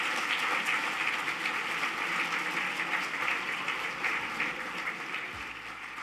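Audience applauding: a dense patter of many hands clapping, slowly growing quieter over the last few seconds.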